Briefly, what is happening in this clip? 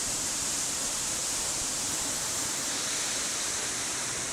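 Waterfall pouring down a rock face into a pool: a loud, steady rush of falling water.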